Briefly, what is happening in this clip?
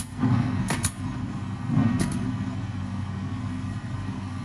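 Pneumatic upholstery staple gun firing staples into a fabric-covered cushion frame.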